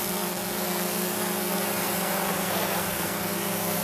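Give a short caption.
Motors and propellers of the aircraft carrying the camera, a steady buzzing hum with several close pitches.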